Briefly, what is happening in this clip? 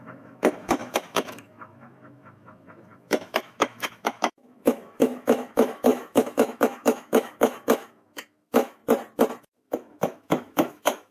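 Chisel struck rapidly with a hammer, carving a wooden knife handle.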